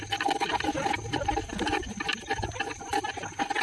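Rubber surround of an 18-inch speaker being pried and peeled off its metal basket, the glue, softened with petrol, tearing loose in irregular crackles and scrapes.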